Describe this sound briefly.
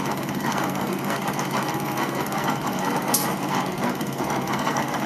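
Cine film projector running: a steady, fast mechanical clatter from the film transport.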